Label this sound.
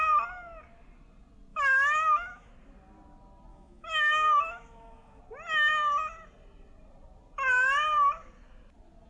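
cat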